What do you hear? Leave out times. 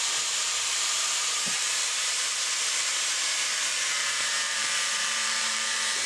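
Electric angle grinder running with its disc grinding and shaping monkeypod wood: a loud, steady hiss of abrasion over the motor's whine, which dips and recovers again and again as the disc bites into the wood and eases off.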